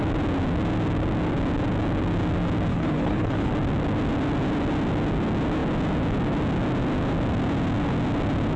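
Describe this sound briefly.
XK X250-A Alien quadcopter's motors and propellers buzzing steadily in flight, heard very loud and close through its own onboard camera. The pitch shifts slightly with the throttle.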